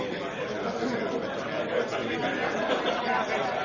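Many people talking at once in a large hall: steady, indistinct background chatter.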